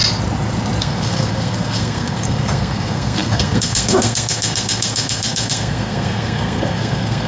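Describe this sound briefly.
A frying pan of sauce on the stove under a steady low hum, with a few light knocks.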